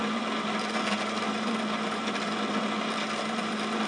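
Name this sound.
tool grinder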